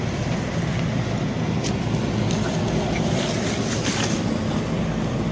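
Steady road-traffic noise with a low engine hum, and a few brief rustles about two and four seconds in.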